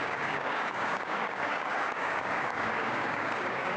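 An audience applauding: steady, dense clapping of many hands.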